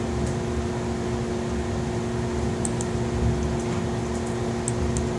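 Steady room hum with two steady tones, with a few faint, scattered laptop keystrokes clicking over it.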